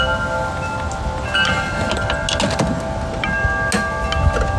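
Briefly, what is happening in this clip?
Wind chimes ringing in a breeze, many tones at different pitches struck at random and left to ring on, with wind rumbling on the microphone at times.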